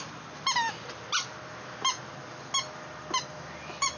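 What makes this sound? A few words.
squeaky shoes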